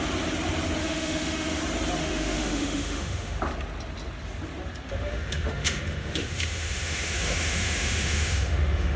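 Copper winding wire rustling and scraping against the steel stator of a three-phase pump motor as the old coils are pulled out by hand, with a few sharp metallic clicks in the middle, over a steady low hum.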